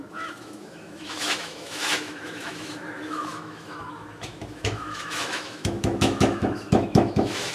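A ceramic vessel basin being shifted by hand on a granite countertop while it is centred on its silicone bed: scattered light knocks and scrapes, coming thick and fast in the last couple of seconds. Faint bird calls in the background.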